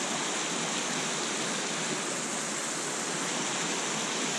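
Whitewater of a small cascade on a steep mountain brook: a steady rush of water pouring and splashing over rocks close by, with no change throughout.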